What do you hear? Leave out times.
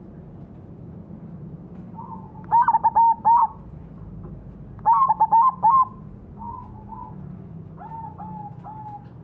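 Zebra doves (perkutut) cooing.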